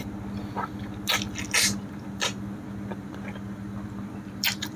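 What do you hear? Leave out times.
Close-miked eating sounds: a person chewing and biting into pieces of catfish eaten by hand, with many small wet clicks and smacks.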